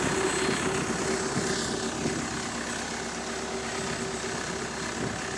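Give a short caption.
Electric radiator cooling fan of a New Routemaster hybrid double-decker bus running steadily: a rush of air with a constant hum.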